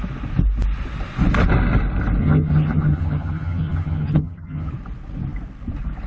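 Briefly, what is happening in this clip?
Surf breaking and churning around a sit-on-top kayak as it is paddled out through the shore break, with water splashing against the hull and heavy wind rumble on the microphone.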